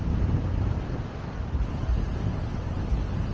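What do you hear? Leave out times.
Wind buffeting the microphone: a steady, uneven low rumble.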